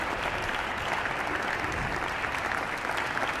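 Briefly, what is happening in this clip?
Concert audience applauding.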